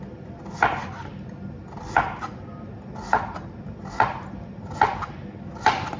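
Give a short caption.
Chef's knife slicing a carrot into thick rounds on a plastic cutting board.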